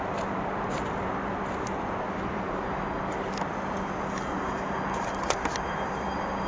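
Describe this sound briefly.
Arriva Stadler FLIRT passenger train approaching and pulling into the station: a steady rumble with a low hum underneath.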